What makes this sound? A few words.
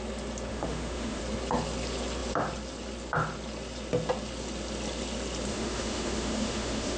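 stirring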